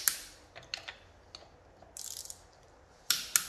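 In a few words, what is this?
impact wrench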